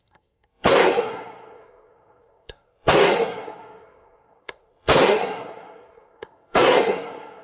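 Four rifle shots from an AR-15 with a 14.5-inch barrel firing .223 Remington 55-grain FMJ, about two seconds apart, each followed by about a second of echo fading away. Faint short clicks fall between the shots.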